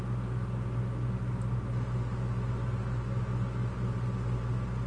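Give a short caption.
Steady low hum of a running machine or appliance, even in level throughout, with a few faint clicks of paper cards being handled.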